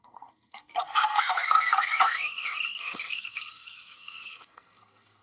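Lelit Anna 2 single-hole steam wand frothing milk in a steel pitcher: a loud hiss starts about half a second in, with a wavering tearing tone and a few pops as air is drawn into the milk. It fades and cuts off about four and a half seconds in.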